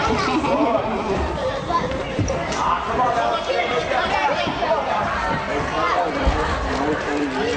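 Many overlapping, indistinct voices of spectators and players calling out, with the echo of a large indoor hall.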